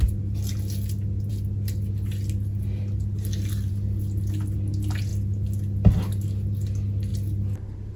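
Wet squishing of raw chicken fillets being mixed in an olive-oil and spice marinade, over a low steady hum that stops shortly before the end. A single knock about five and a half seconds in.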